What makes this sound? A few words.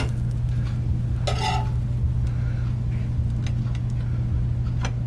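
spatula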